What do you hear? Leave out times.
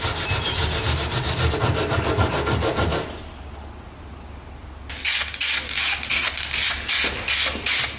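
Sanding in short, cut-together bursts.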